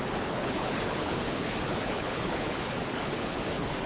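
Steady rush of heavy ocean surf breaking against rocks.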